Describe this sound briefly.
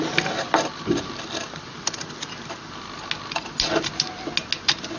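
Plastic ribbon-cable connector being pushed by hand onto a Raspberry Pi's GPIO header pins: faint rubbing and handling of plastic.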